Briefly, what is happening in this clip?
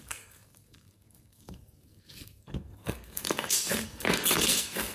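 Hands squeezing, kneading and stretching a large glossy slime: sticky squishing full of small clicks and pops. It comes in four spells with short quiet pauses between.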